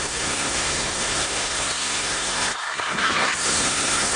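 Arc welding on steel square tubing: a steady sizzling crackle that breaks off briefly about three seconds in and then starts again.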